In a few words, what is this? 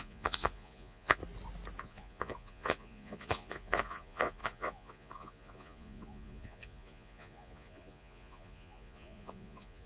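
dog chewing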